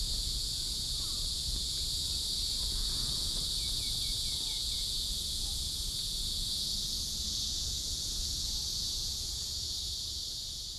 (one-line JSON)
{"title": "Ln., Sec., Guoji Rd., Taoyuan Dist. - Cicadas and Birds sound", "date": "2017-07-05 16:57:00", "description": "Cicadas and birds, In the square of the temple", "latitude": "24.97", "longitude": "121.29", "altitude": "118", "timezone": "Asia/Taipei"}